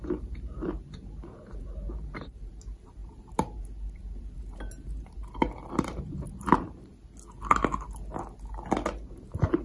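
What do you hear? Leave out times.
A lump of white chalk being bitten and chewed close to the microphone.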